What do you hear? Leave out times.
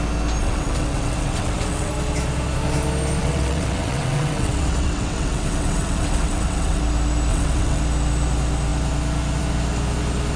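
Cabin noise inside a moving Irisbus Citelis Line city bus: a steady low diesel engine drone with a constant hum.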